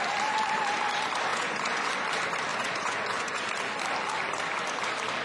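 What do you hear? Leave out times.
Audience applauding.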